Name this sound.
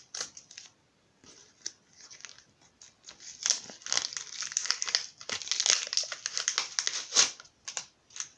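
sticker packet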